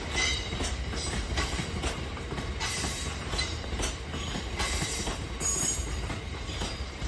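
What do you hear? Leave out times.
Freight wagons of a GB Railfreight train rolling past with a steady low rumble and a stream of wheel clicks. Short high-pitched wheel squeals come several times.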